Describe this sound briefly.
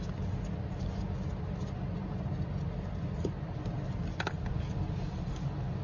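Scattered light clicks and taps of hoses, clamps and a plastic connector being handled in an engine bay, over a steady low rumble.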